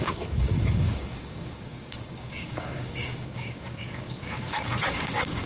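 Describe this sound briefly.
A small Teddy Roosevelt Terrier panting as she dashes about on the grass after a bath, with a few faint short sharp clicks.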